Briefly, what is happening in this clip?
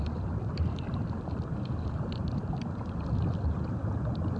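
Shallow-water underwater ambience: a low, uneven wash of moving water with scattered faint clicks and crackles over it.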